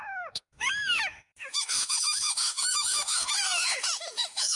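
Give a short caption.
Bird-lure recording of rail and crake calls: two loud descending nasal calls.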